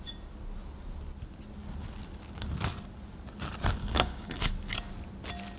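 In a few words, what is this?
plastic wrap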